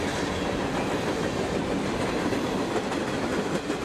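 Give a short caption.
Freight train cars rolling steadily past at speed, a loud continuous rumble of wheels on rail with occasional sharp clicks.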